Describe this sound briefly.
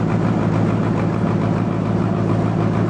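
Band sawmill running with a steady, unchanging engine-like drone.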